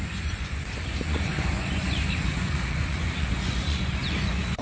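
Low, steady outdoor rumble with a few faint, short bird chirps: once about two seconds in, and again near the end.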